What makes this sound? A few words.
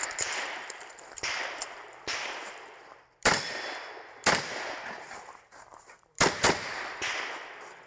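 revolver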